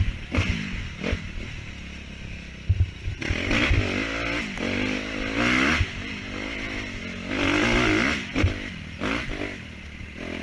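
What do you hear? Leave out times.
Dirt bike engine revving up and falling back again and again as it is ridden hard, with scattered clattering knocks throughout.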